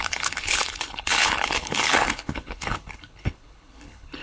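Foil wrapper of a Topps Chrome trading-card pack being torn open and crinkled, in a run of rustling tears that stops about three seconds in.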